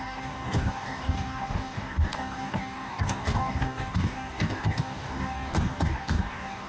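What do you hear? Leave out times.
Computer keyboard keystrokes typing a password.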